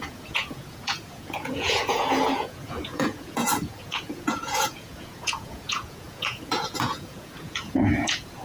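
Close-up eating sounds: chewing and mouth smacks with a metal spoon clicking and scraping against an enamel bowl, a string of short sharp clicks with longer noisy stretches about two seconds in and near the end.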